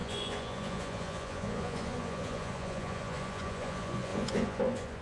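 Plastic clicks and knocks as an Asus laptop's keyboard top case is lifted off its base and handled, the loudest knock about four and a half seconds in, over a steady background hum.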